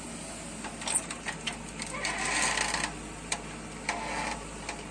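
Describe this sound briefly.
Diesel engines of a JCB backhoe loader and a farm tractor running steadily while the backhoe works.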